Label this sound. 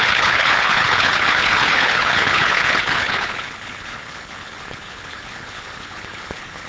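applause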